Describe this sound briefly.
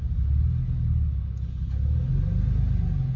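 Porsche 996's water-cooled flat-six engine idling just after start-up, the revs settling from about 1,300 to 1,000 rpm. It is being run briefly after an oil change to circulate the fresh oil.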